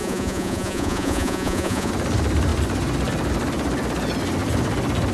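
Mi-38 twin-turboshaft helicopter hovering low, its main rotor and engines making a steady, deep beating noise that swells slightly about two and a half seconds in.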